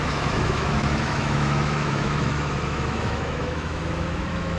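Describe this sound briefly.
Tractor's diesel engine running and changing pitch as its front-end loader scrapes manure from a concrete alley.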